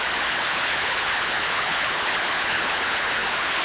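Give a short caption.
Audience applauding steadily.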